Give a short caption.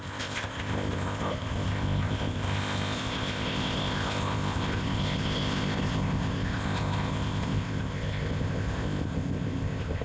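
2005 Kubota L39 tractor's three-cylinder diesel engine running as the tractor moves, its note shifting up and down, with a steady high whine over most of it.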